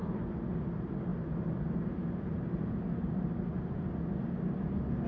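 Steady low rumble of an underground subway station, with a brief hiss near the end.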